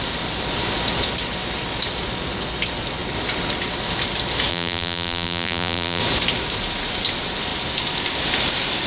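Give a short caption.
Battered chicken pieces deep-frying in a skillet of hot oil: a steady sizzling hiss with frequent sharp pops and crackles.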